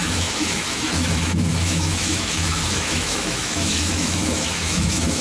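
Kitchen tap water running over kale leaves being rinsed in the sink.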